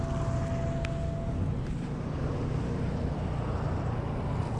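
Boat motor running steadily with a low rumble, and wind noise on the microphone.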